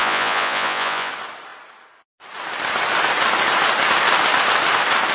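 Steady applause that fades out about two seconds in, then swells back up about half a second later.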